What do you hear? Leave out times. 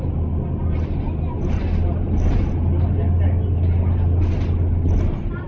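Mercedes-Benz Citaro city bus's diesel engine heard from inside the passenger saloon.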